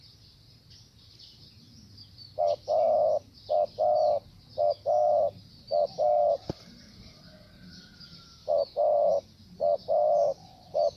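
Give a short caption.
Male spotted doves cooing in three bouts of short, evenly repeated notes.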